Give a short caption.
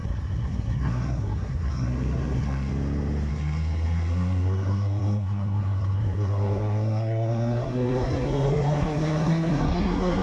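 Motorcycle engine heard onboard under way on a race track.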